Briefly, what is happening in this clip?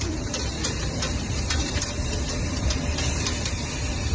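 Tteokgalbi patty, sausage and egg sizzling on a flat-top steel griddle while a metal spatula and tongs scrape and clack against the plate.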